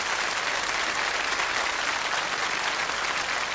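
Large studio audience applauding, a steady wash of clapping.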